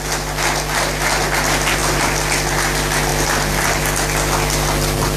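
Audience applauding: dense clapping that swells at the start and cuts off abruptly near the end.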